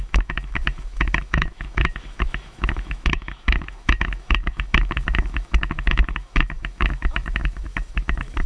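Icelandic horse moving fast on a sandy trail: rapid, uneven hoof strikes and knocks, with wind rumbling on the microphone throughout.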